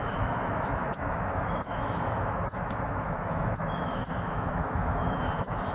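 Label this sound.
bird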